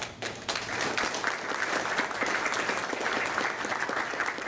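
Audience applauding, many hands clapping at once, building up within the first second and then holding steady.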